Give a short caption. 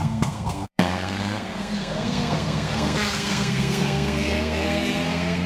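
Race car engines running on a circuit.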